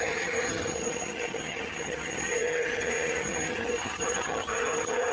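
Vacuum cleaner running as its nozzle is passed over a cat's fur: a steady motor hum and high whine over rushing air, with a brief dip near the end.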